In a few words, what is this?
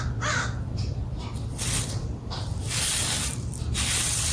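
ice cubes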